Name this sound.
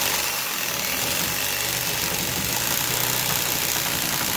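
reciprocating saw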